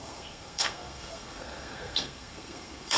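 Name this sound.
hammer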